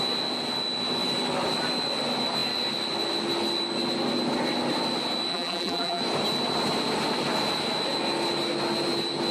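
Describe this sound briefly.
Monolayer blown film extrusion line running: steady machine noise with a constant high-pitched whine.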